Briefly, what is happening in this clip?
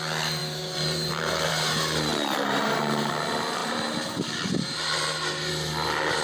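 Mikado Logo 600 electric RC helicopter in flight: rotor blades and electric motor whining and whooshing, the pitch rising and falling over and over as it manoeuvres. A few brief knocks come through.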